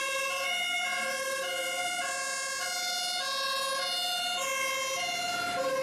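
German fire engine's two-tone siren, alternating steadily between a high and a low note, as the engine drives out on an emergency call.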